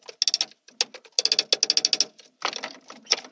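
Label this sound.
hand tool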